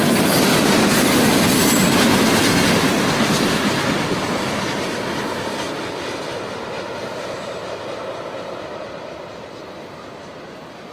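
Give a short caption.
Freight train's tank cars and coil cars rolling past, steel wheels clattering over the rails with brief high squeals.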